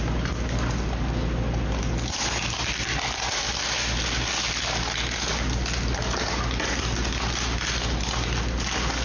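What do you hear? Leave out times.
Clear plastic shrink wrap crinkling as it is peeled off a cardboard trading-card hanger box.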